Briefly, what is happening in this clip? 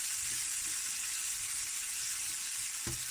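Diced potatoes sizzling as they fry in a pan.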